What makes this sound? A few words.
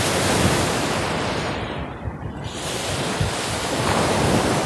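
ocean waves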